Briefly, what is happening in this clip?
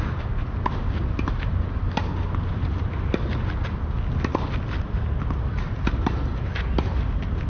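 Tennis rally on a clay court: a string of sharp pops from racket strings striking the ball and the ball bouncing.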